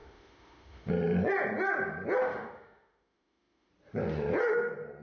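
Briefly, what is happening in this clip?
A young husky-type dog barking and yowling in play, about six calls in all, some sliding up and down in pitch.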